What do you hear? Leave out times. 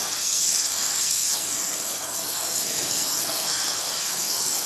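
Gas torch flame hissing steadily against the steel of an FMF Gnarly two-stroke expansion chamber that is being heated under pressure to push out a dent.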